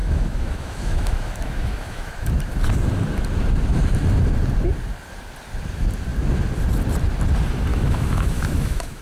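Wind buffeting the microphone outdoors: a low, uneven rumble that swells and fades, with a brief lull about five seconds in.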